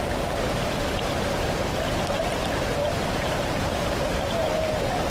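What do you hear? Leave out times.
Steady, muffled hiss of river water flowing, heard underwater through a GoPro Hero 3+'s waterproof housing, with a few faint scattered ticks.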